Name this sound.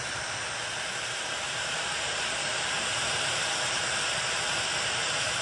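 steam locomotive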